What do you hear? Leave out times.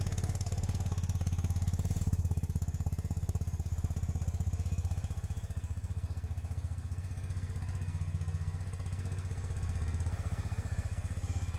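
Honda H'ness CB350's air-cooled single-cylinder engine idling steadily, with an even, pulsing exhaust note.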